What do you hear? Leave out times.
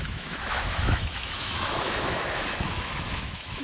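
Wind buffeting the microphone over the rush and splash of water along a sailboat's hull under sail.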